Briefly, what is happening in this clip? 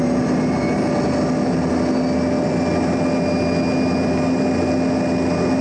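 Inside the cabin of a Bombardier CRJ-200 in flight, its rear-mounted GE CF34 turbofan engines drone steadily over airflow noise, with a constant whine.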